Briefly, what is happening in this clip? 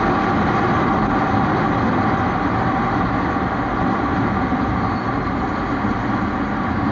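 Bajaj Pulsar NS200's single-cylinder engine pulling hard under acceleration, over a strong rush of wind.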